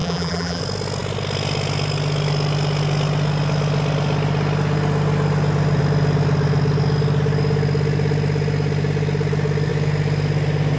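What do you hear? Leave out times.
Cummins N14 inline-six diesel engine running steadily, driving two Gorman-Rupp 10-inch dewatering pumps.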